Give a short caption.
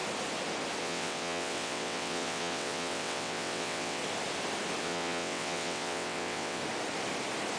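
Roar of a river in flood: a loud, unbroken rush of fast, churning brown water pouring through rapids and around rocks, steady throughout.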